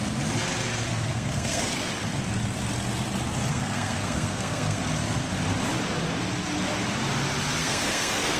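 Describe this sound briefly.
Monster truck engines running and revving loudly.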